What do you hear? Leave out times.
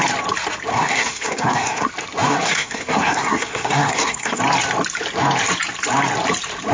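Water sloshing and splashing rhythmically in a washing-machine tub as a hand swishes back and forth under the surface.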